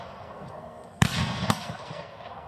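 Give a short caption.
Blank gunfire from rifles and a machine gun in a staged battle.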